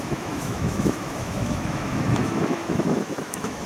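Wind buffeting the microphone, an uneven low rumble over steady open-air background noise.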